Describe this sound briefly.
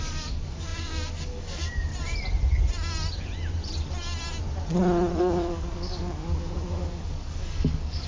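A bee buzzing in flight, a low hum with a wavering pitch that comes and goes in several bouts.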